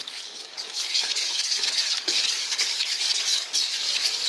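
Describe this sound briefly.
Steel spoon stirring thick batter in a stainless steel bowl: metal scraping and clinking against the bowl's side.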